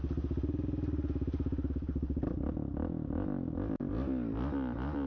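Dirt bike engine running at a steady speed with even firing pulses as the bike rides out of shallow floodwater. Around halfway the sound turns rougher, and about four seconds in it breaks off for an instant before a wavering, repeating pattern follows.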